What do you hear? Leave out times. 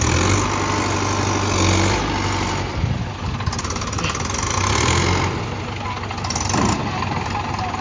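Diesel engine idling steadily.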